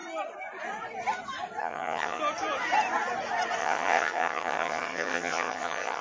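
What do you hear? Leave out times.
A crowd of people talking and calling out over one another.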